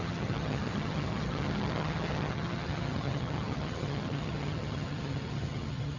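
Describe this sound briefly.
A steady rushing hiss with some low rumble underneath, like an outdoor soundscape recording.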